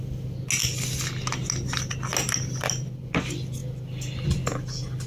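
Small plastic parts being handled and taken apart: a burst of rustling and sharp clicks about half a second in, the loudest clicks around two and a half seconds in, then a few fainter taps.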